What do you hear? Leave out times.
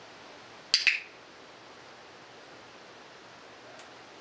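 A hand spray bottle misting a parrot.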